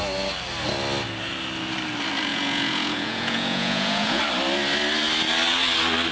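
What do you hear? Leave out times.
Motorcycle engine running close by, its pitch swinging up and down as it revs.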